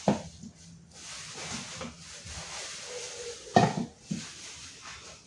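A few short knocks and light scrapes of a cake spatula against a bowl of frosting, over a faint steady low hum.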